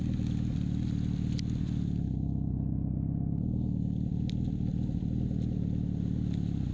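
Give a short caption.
Motorcycle engine running steadily under way, heard from on board, as the heavy road-tyred bike rides a slick wet mud road.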